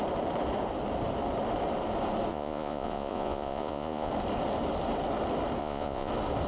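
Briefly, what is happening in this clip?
Gravity speed trike rolling fast downhill on asphalt: a steady rush of wind and wheel noise.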